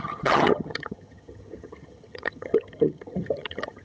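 A loud splash about half a second in as the microphone plunges under the sea surface, then muffled underwater gurgling and a few bubbly blips.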